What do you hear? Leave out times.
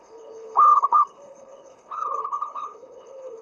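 Zebra dove (perkutut) cooing.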